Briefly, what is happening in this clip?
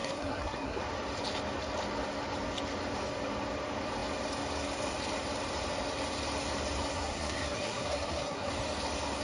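Okuma CNC turret lathe spindle running steadily, a constant hum with a few faint ticks.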